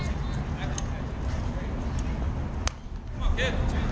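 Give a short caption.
Spectators talking at an outdoor youth baseball game over a steady low rumble, with scattered sharp clicks and knocks.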